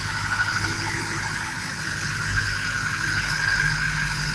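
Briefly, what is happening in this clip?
90-horsepower Same orchard tractor's diesel engine running steadily while tilling soil.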